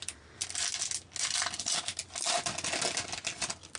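A hockey card pack's wrapper being torn open and crinkled by hand, in a series of crackling rustles that are loudest in the middle. The cards are then slid out.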